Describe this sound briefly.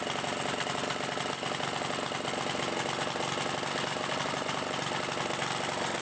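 JAP 2A single-cylinder petrol stationary engine running steadily with a rapid even beat, a little too fast, which the owner puts down to the governor needing adjustment.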